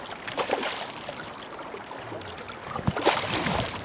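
Hooked salmon thrashing and splashing at the surface beside the boat, over the rush of river current, with splashing bursts about half a second in and again around three seconds in.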